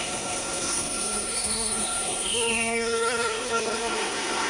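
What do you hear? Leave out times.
CNC router spindle running and cutting wood, a steady machine whine over a loud noise hiss.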